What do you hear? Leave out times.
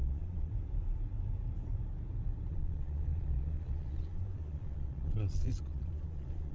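Car driving at low town speed, heard from inside the cabin: a steady low rumble of engine and tyre noise.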